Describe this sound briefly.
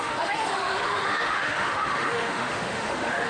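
Several people's voices talking and chattering.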